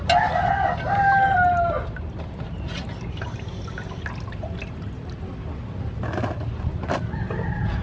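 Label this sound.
rooster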